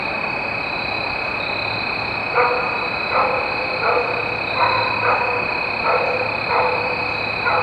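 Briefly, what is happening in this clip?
Steady high-pitched insect trill at dusk.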